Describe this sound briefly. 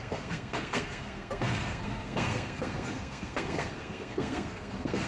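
A moving Pakistan Railways passenger train, heard from an open coach door: the steady running rumble of the coaches, with wheels clicking irregularly over rail joints and yard points.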